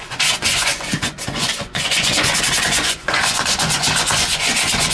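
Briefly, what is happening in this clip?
Sandpaper rubbed by hand around Schedule 40 PVC pipe in quick back-and-forth strokes, a rapid scratchy hiss with a few brief pauses; the pipe is being scuffed clean so the glue will bond.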